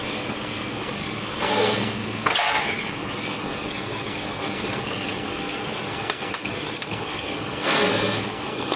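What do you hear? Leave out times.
Commercial strip-cut paper shredder running with a steady motor hum, cutting paper into strips.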